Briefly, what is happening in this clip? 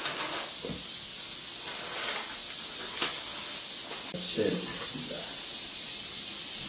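Steady high hiss of steam from a flameless self-heating cooker, its water-activated heating pack reacting beneath a pot of boiling water.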